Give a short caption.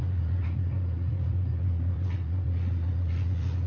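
A steady low hum, with faint soft rustles of cloth being smoothed and folded by hand.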